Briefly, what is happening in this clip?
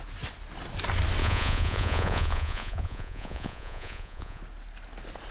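Footsteps through grass and brush.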